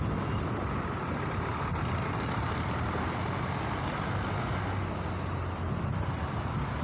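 Street traffic: engines of passing vehicles, including a small truck and a diesel jeepney, making a steady low rumble with a few louder swells near the start.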